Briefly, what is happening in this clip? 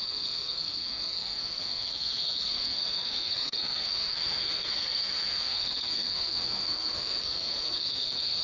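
Japanese bell crickets (suzumushi) singing faintly: a steady high ringing trill.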